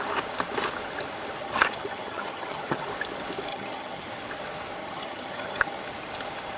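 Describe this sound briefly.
Underwater ambience on a shallow coral reef: a steady hiss with scattered sharp clicks and crackles, and a few soft swishes of moving water.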